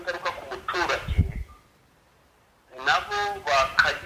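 A person's voice talking in two short stretches, with a pause of about a second in between.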